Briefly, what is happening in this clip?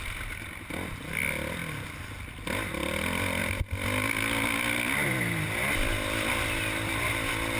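Honda motocross bike's engine, heard from on board, revving hard and dropping back through the gears again and again.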